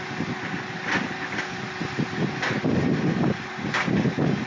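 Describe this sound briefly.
Pile driver hammer striking a steel beam pile as driving begins.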